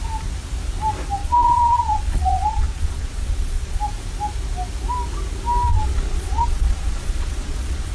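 A person softly whistling a loose, low-pitched tune of short notes that slide up and down, with one longer held note about one and a half seconds in. A low bump is heard about five and a half seconds in.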